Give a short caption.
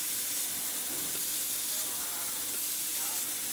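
Steady hiss from an automatic laser welding machine as its head welds along a sheet-metal seam, over a faint steady hum.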